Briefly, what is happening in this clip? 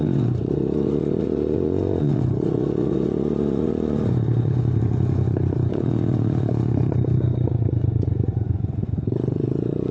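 125 cc pitbike's single-cylinder four-stroke engine heard from the seat while riding, revving up repeatedly and dropping off between rises as the throttle is opened and closed.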